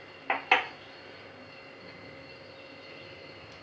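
Kitchen utensils being handled on a countertop: two light clinks about half a second in, a quarter-second apart, then low room tone.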